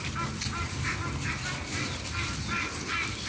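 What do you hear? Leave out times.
Animal calls.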